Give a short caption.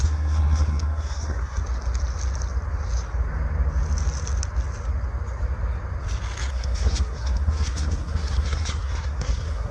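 Small crackles and rustles of dry fatwood shavings and cardboard egg carton being handled by hand, irregular light clicks over a steady low rumble.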